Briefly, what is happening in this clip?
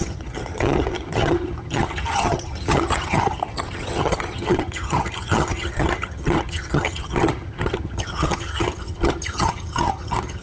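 Ice being bitten and chewed close to a microphone: a dense, continuous run of sharp cracks and crunches as thin discs of ice break between the teeth.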